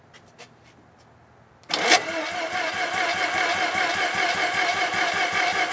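Starter cranking the Pro Formula Mazda's two-rotor 13B Renesis rotary engine, starting about two seconds in: a steady starter whine over rapid, even pulses that never rises into a rev. The engine is struggling to start.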